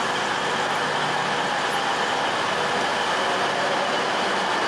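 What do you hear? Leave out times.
Covered mainline railway platform ambience: a steady hum and hiss from standing trains and the station, with a few faint steady tones and no distinct events.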